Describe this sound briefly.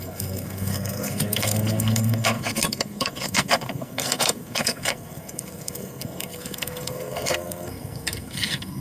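Scattered sharp metal clinks, taps and scrapes from a screwdriver and rusted steel bicycle bottom-bracket parts (cup, spindle) being worked and handled by hand.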